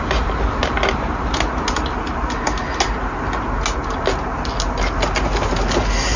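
Light, irregular clicks and taps of small plastic model-kit parts being handled and fitted together.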